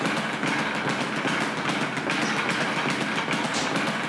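Speed bag being punched, a fast, steady rattling rhythm of strikes.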